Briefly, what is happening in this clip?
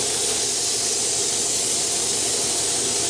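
Compressed-air paint spray gun spraying clear coat, a steady, even hiss with no breaks.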